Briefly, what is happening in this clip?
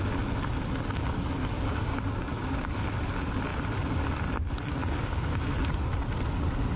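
Wind buffeting the microphone of a riding mountain bike's camera, over the steady rush of its tyres rolling on a dirt trail, with scattered small clicks and rattles.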